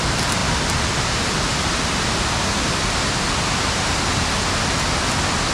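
Waterfall: falling water rushing steadily.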